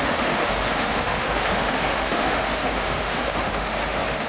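Steady, even background hiss with no distinct strokes or knocks.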